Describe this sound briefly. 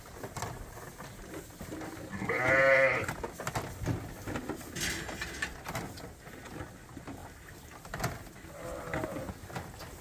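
Lambs bleating.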